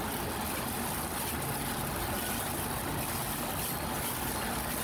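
Steady low rumbling background noise, with faint rustling and scraping from a plastic-gloved hand mixing flour, egg and milk in a stainless steel bowl.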